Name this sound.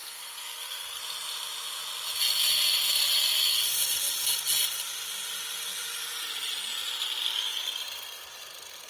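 angle grinder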